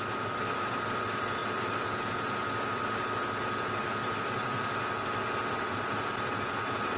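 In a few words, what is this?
milling machine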